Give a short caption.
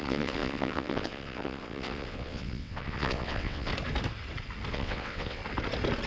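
Mountain bike descending fast over rough trail: wind buffets the action camera's microphone over the rumble of tyres on rocky dirt and the steady rattle and knocking of the bike's chain and frame.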